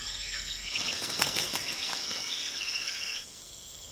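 Tropical rainforest ambience: a steady, high-pitched insect drone with a few faint chirps. About three and a half seconds in it drops to a quieter background.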